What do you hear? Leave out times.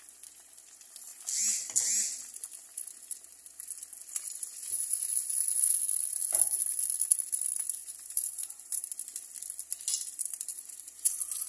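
Beaten eggs sizzling and crackling in a hot nonstick frying pan, with a utensil scraping and stirring through them; a few louder scraping strokes stand out.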